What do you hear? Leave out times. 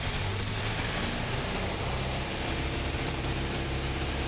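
Piper PA-28's piston engine and propeller droning inside the cabin, over a steady hiss of airflow.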